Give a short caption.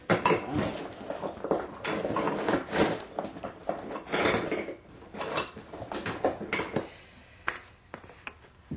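Stone Clovis preform being worked with a small hand-held punch.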